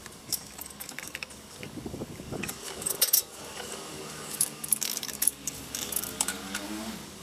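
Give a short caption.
Metal clinks and knocks of a steel pipe wrench and PVC pipe fittings being handled and set down on a tiled floor, scattered irregularly, with a low steady hum underneath.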